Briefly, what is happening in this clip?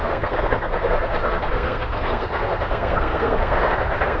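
Train running along the track: a continuous loud rumble and rattle of wheels on rail.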